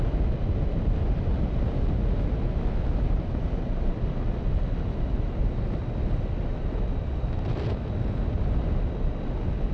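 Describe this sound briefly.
Wind buffeting the microphone of a camera moving along a paved road, heard as a loud, steady low rumble.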